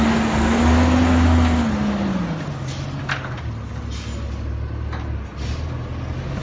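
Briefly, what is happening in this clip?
Autocar refuse truck with a New Way Sidewinder automated side-loader arm working.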